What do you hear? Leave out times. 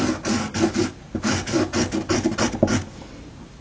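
Black marker tip scratching across a canvas board in quick short strokes, coming in bursts of rapid strokes separated by brief pauses.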